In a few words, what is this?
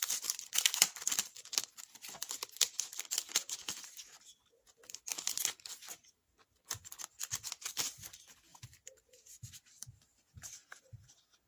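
plastic packaging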